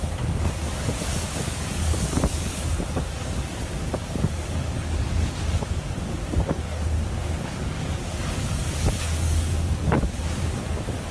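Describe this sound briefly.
Strong wind buffeting the microphone over a storm-tossed sea, with waves breaking and spray washing, and a steady low hum underneath. Now and then there is a sharp knock or slap.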